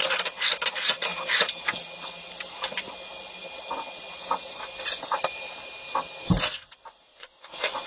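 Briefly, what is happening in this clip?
Flat steel bar pieces and a steel rule handled on a steel table, giving scattered sharp metallic clicks and clinks.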